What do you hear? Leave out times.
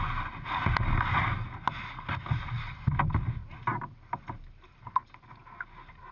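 Plastic kayak being handled and launched off a dock.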